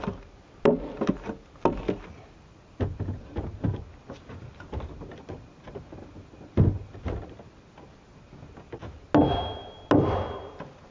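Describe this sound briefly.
Repeated hard blows of a tool on the log wall of a wooden cabin.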